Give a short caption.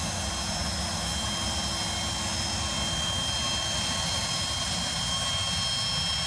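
Twin Williams FJ44 turbofan engines of a Pilatus PC-24 jet running as it taxis, a steady turbine rush with a high, multi-tone whine.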